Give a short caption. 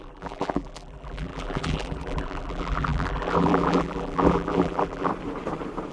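Mountain bike riding over a rough trail: wind rumbling on the microphone and tyre noise, with scattered clicks and knocks from the bike.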